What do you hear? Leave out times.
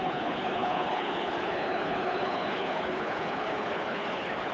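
Football stadium crowd: a steady din of many voices.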